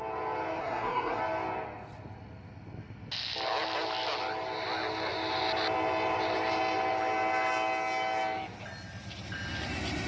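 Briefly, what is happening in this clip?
Norfolk Southern freight locomotive's air horn blowing for a grade crossing.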